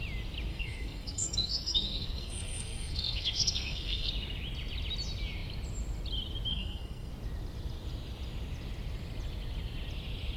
Unnamed Road, Forbach, Deutschland - Rote Lache - Black Forest, morning birds
Black Forest morning atmosphere, birds
Forbach, Germany, 24 April 2019